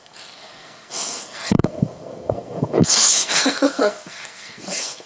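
Two dull knocks of the phone being handled, then, about three seconds in, a short wheezy blast of breath from a dog's nose right against the microphone, followed by a few small nasal sounds.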